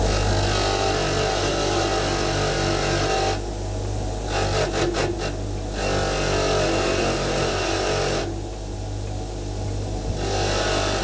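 Hilka 6-inch bench grinder's 370 W single-phase motor humming steadily while its wire wheel scrubs a small brass screw head held in a hand vise, a harsh hiss in three long spells as the head is pressed to the wheel. A short clatter comes about four and a half seconds in, between the first two spells.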